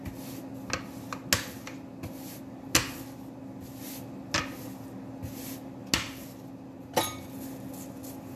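Metal rolling pin knocking and clattering against a plastic-covered table as pizza dough is rolled out: a series of sharp knocks at uneven intervals, the loudest about two and a half seconds in, over a steady low hum.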